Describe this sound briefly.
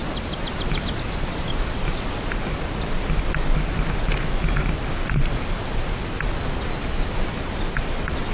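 Bicycle riding over a grassy field: a steady low rustle of the tyres through the grass, with scattered sharp clicks and knocks from the bike.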